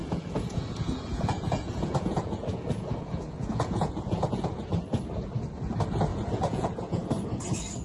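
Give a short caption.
Passenger coaches of a departing train rolling past close by, their wheels clattering over the rail joints in a dense, continuous run of clicks.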